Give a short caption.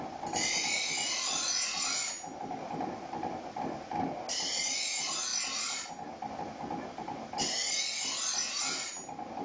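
Kitchen knife edge being ground on the carbide-grit paper wheel of a Porter-Cable bench grinder.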